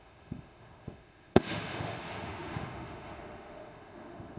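Aerial firework shell bursting with one loud sharp bang about a second in, after two faint thumps; the sound of the burst rolls on and fades over the next few seconds.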